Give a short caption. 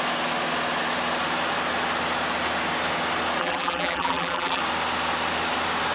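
Steady drone of a light high-wing airplane's engine and propeller, heard from inside the cabin.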